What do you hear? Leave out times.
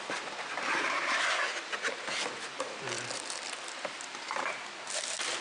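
Cardboard box and molded paper-pulp packaging being handled while a stainless steel knock box is unpacked: irregular rustling, scraping and sharp clicks of card.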